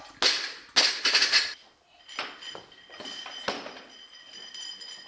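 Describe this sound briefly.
Bumper plates and an Olympic barbell being handled: a series of sharp metal clanks.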